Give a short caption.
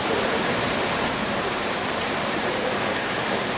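Heavy rain pouring steadily onto tree leaves, a dense even hiss of downpour with no let-up.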